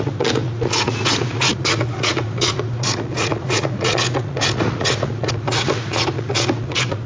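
Small hand ratchet wrench clicking in quick, even strokes, about three clicks a second, as fasteners are tightened.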